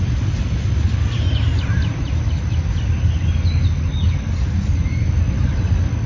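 Outdoor background: a steady low rumble, with faint short bird-like chirps in a quick run about one and a half seconds in and again a little past the middle.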